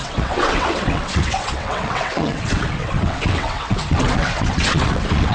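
Steps wading through shallow brook water, with irregular splashes and sloshes over the water running past.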